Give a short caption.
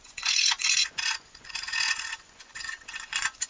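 A chisel scraping rust-ridden paint off the steel seam flange of a car fuel tank, in irregular scratchy strokes with short gaps between them.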